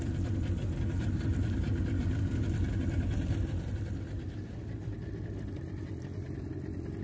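Boat motor running steadily at low, idling speed, a low hum that drops slightly in level about halfway through.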